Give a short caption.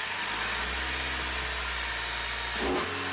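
A 2023 Honda Civic Sport Touring's 1.5-litre turbocharged four-cylinder, fitted with an Injen cold air intake, idling and free-revved.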